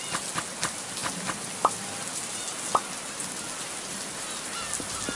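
Steady rain hissing, with scattered drops plinking; two drips stand out about one and a half and three seconds in.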